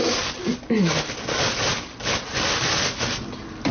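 Thin plastic refill bag of a Diaper Genie cartridge crinkling and rustling in several bursts as it is pulled up out of its ring, with a sharp click near the end.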